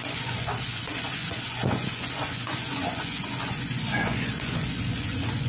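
Chopped onions and green chillies sizzling in hot oil in a metal kadhai as a spatula stirs them: a steady hiss with scattered clicks and scrapes of the spatula on the pan, one louder knock about two seconds in.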